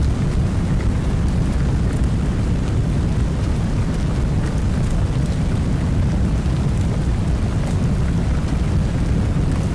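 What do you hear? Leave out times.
Steady heavy rain with a deep low rumble underneath, a loud continuous wash of noise with no breaks.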